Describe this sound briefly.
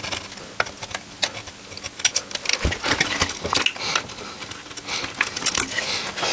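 A capacitor being desoldered from a TV circuit board with a soldering iron: an irregular run of small clicks, taps and scratches as the iron tip works the solder pads and the component is worked loose.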